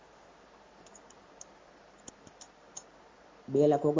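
Several faint, quick clicks of a computer mouse, scattered over a couple of seconds.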